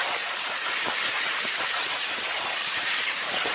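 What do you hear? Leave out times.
Soft brush scrubbing with scattered light clicks.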